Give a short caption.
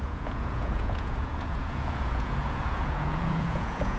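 City street traffic: a steady rumble of cars passing.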